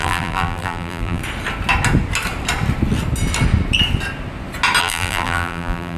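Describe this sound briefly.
Repeated metal clanks and clinks of a steel bending bar working against a jig as a flat steel strip is levered around a round pipe form, over a steady low hum.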